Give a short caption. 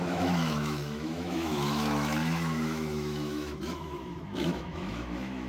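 Sport quad (ATV) engine revving hard, its pitch rising and falling again and again as the rear tyres spin and smoke in a burnout.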